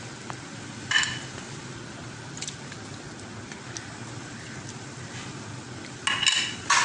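Pot of chicken on the stove cooking with a faint steady sizzle, with a few short scrapes of a spoon against metal as tomato paste is spooned in and stirred; the loudest two scrapes come near the end.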